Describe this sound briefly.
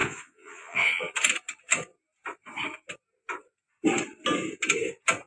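Ratchet wrench clicking in short, irregular runs while tightening the bolts of a tractor clutch pressure plate assembly onto the flywheel, with light metal clinks between strokes.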